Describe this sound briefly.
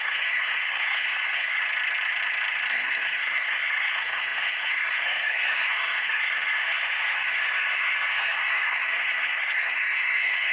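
Diesel multiple unit engine sound from a Howes Models LokSound DCC decoder, played through the small speaker of a Hornby OO gauge AEC railcar model, running steadily.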